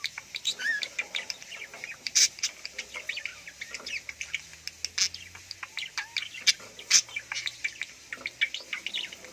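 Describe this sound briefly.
Budgerigars chirping and chattering in quick, high calls.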